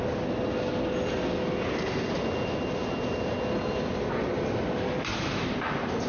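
Busy metro station vestibule ambience: a steady wash of footsteps and movement with a faint steady hum that stops about three-quarters of the way through, and a sharp click near the end.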